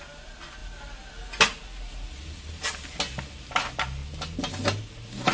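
Scattered clicks and light metallic knocks as wiring is handled inside an opened toaster's sheet-metal base, the sharpest about one and a half seconds in.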